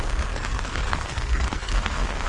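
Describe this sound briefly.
Rain pattering on a tent's fabric fly, heard from inside the tent as a dense, steady patter of drops.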